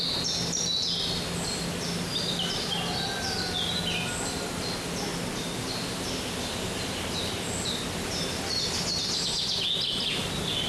провулок Черняховського, Вінниця, Вінницька область, Україна - Alley12,7sound15birds
Ukraine / Vinnytsia / project Alley 12,7 / sound #15 / birds
27 June 2020, 14:42